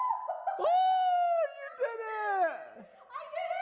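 A woman squealing in surprise and laughing, in three high-pitched cries: a short one, then two long ones that fall off at the end, then quieter laughter near the end.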